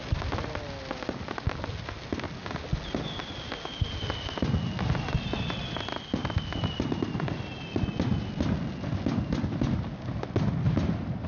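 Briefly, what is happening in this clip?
Aerial fireworks shells bursting in a rapid, irregular string of sharp bangs.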